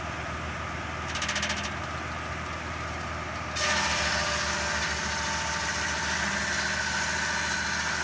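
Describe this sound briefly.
A Foley Belsaw M11 circular sawmill, driven by a tractor through its PTO, cutting a board.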